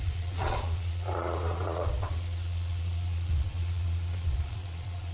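Cooking on a stove: food sizzles faintly over a steady low hum, with two brief scraping noises, one about a second in and one about two seconds in.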